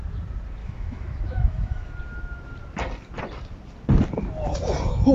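A few sharp knocks about three seconds in, then a heavier thud about a second later as a person comes down from a frontflip attempt onto a mattress and falls. Gasped "oh, oh" follows near the end.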